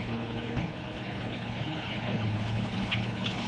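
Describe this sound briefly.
Compact track loader's engine running under load as it pushes through felled brush, its reversing alarm beeping steadily.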